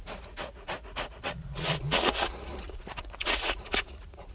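Ramen noodles slurped close to the microphone: two longer slurps, about two and three and a half seconds in, among quick sucking sounds and small clicks, with a short low hum near the first slurp.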